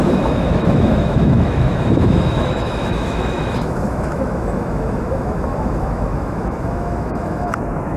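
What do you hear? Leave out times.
Alstom Citadis low-floor tram passing close by, a steady rumble of its running gear on the rails mixed with street traffic.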